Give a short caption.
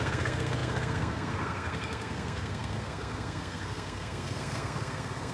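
Street traffic.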